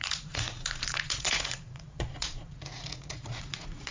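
Plastic chocolate-bar wrapper crinkling as it is handled by hand: a quick run of crackles for the first two seconds, then a few scattered ones.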